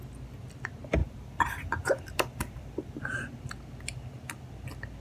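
Chewing crunchy Cheetos close to the microphone: a run of crunches and sharp clicks, busiest about one and a half seconds in, then sparser.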